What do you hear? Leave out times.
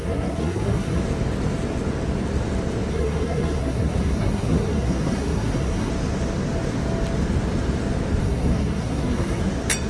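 Strong typhoon wind rumbling over the microphone, with a faint steady hum underneath.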